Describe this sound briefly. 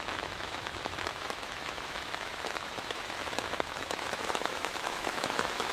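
Steady rain falling, with many individual drops ticking sharply over the even hiss of the downpour.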